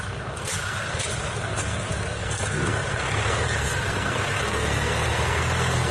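Jeep Wrangler JK's 2.8 CRD diesel engine running at low revs as the Jeep crawls an off-road obstacle, its note swelling from about halfway through. Two sharp knocks about half a second in.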